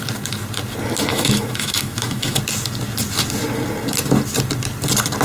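Folded paper being pressed flat and creased by fingers: faint, irregular little clicks, taps and crinkles of paper.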